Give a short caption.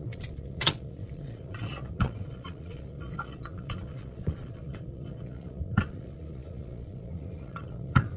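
Scattered sharp clicks and taps from a seam roller and a household iron being handled and set down on a fabric pressing surface, about a dozen in all, over a steady low hum.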